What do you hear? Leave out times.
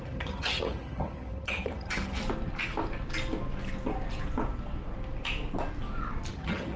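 Close-up eating sounds: a fork and clam shells clicking against a plate, with wet mouth sounds.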